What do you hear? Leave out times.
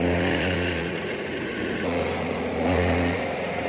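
A small engine-driven power tool running, its pitch rising and falling as it is revved.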